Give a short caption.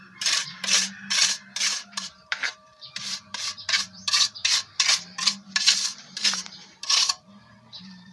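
Steel trowel scraping wet sand-and-cement mix across the top of a steel hollow-block mould to level it, in short repeated strokes.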